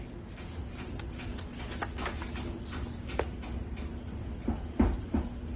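A hardcover picture book being handled and a page turned: scattered light rustles and clicks, then a soft thump about five seconds in, over a steady low hum.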